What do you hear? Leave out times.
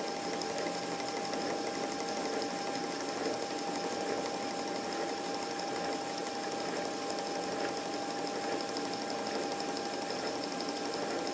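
Metal lathe running steadily at reduced speed while a twist drill bores a pilot hole in a bearing block: an even mechanical whirr with a constant steady tone over it.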